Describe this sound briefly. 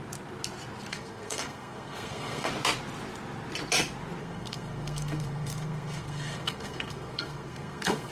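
Scattered sharp clicks and knocks of hard plastic parts being handled and set down on a glass counter as an electric duck caller's horn speakers, remote and antenna unit are unpacked and wired up, about a dozen in all.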